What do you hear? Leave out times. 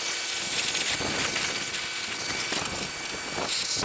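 Pressure washer spraying a jet of water onto a car's engine bay and frame rails, a steady hiss of water striking sheet metal with the machine's steady hum beneath it, rinsing off soaked-in oven cleaner.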